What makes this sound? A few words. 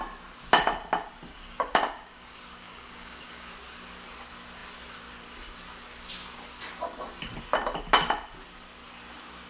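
stand mixer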